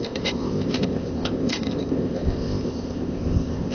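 A wrench working the mounting nut of a truck starter motor: a few light metallic clicks in the first couple of seconds, over a steady low background rumble.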